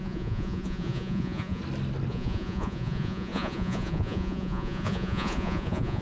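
Sailboat under way: water washing against the hull and wind on the microphone over a low, pulsing hum, with a few sharper splashes between about three and a half and five and a half seconds in.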